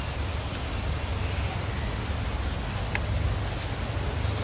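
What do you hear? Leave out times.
Outdoor ambience: a steady low rumble with small birds chirping now and then, high and short.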